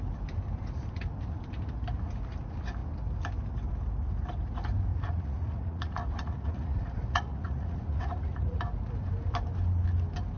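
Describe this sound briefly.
Scattered light clicks and taps of rubber hoses and fittings being handled and pushed back into place around an engine's valve cover.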